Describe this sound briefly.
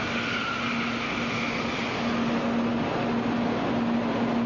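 Tokaido Shinkansen bullet trains (700 and N700 series) running through a station at speed, a loud steady rushing noise over the hiss of track sprinklers spraying water on the snow.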